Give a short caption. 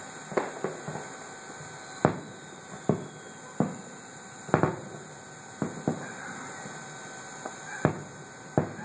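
Distant aerial firework shells bursting: some two dozen booms at uneven intervals, each with a short echoing tail.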